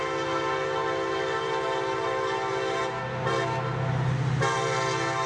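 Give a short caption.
Approaching CSX diesel freight locomotive sounding its multi-note air horn in a long held chord.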